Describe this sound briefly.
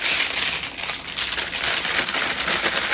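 Parchment baking paper crinkling as it is lifted and folded to tip roasted cocoa nibs off a metal baking tray.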